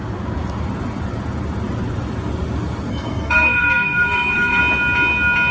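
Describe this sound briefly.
KiwiRail DFB-class diesel locomotive running as it hauls a container freight train toward the camera.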